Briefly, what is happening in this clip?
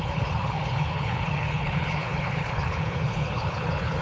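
Airbus A319-112's twin CFM56 jet engines running at taxi power as the airliner rolls slowly on the ground: a steady whine over a low rumble.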